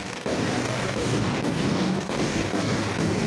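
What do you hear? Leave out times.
Aerial fireworks display: a dense run of overlapping pops and bangs from bursting shells.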